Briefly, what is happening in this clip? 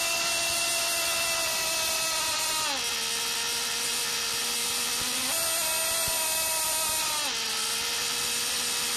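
A tiny Picco P0 .85cc two-stroke glow engine, breathing through a tuned pipe and turning a small propeller, runs flat out with a high-pitched scream.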